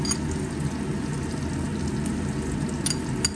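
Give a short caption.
Butter sizzling steadily in a nonstick wok with salted egg yolk crumbs frying in it, with scattered small pops and spits. A wooden spatula stirs and scrapes through the mixture.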